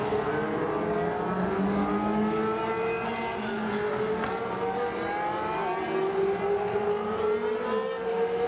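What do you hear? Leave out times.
A group of race car engines running together on a road course, their overlapping notes repeatedly climbing in pitch and dropping back as the cars accelerate and shift.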